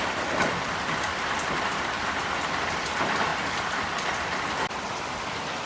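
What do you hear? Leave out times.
Steady rain falling.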